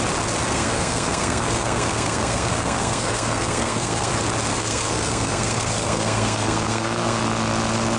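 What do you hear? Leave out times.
Small piston engine of an RC model airplane running steadily in flight, heard close up from a camera mounted beside it, with air rushing past.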